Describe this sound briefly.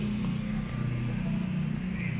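A motor vehicle engine running close by.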